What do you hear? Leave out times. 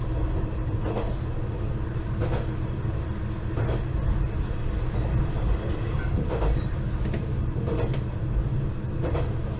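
KiHa 110 series diesel railcar running on jointed track, heard from inside the rear cab: a steady low engine and running rumble, with wheels clicking over rail joints.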